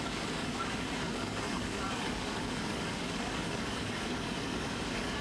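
Steady cabin noise of an airplane in flight, heard inside the passenger cabin: a loud, even rumble of engines and rushing air.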